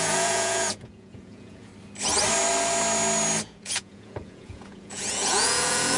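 Cordless drill boring pilot holes into a plywood face board, three runs of the motor a second or so each, whining up to speed at each start with short pauses between. Near the end the pitch steps up as the trigger is squeezed harder.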